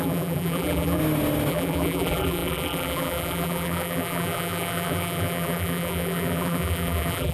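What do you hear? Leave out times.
Euro Rod race car's engine heard from inside the car, running hard at high revs.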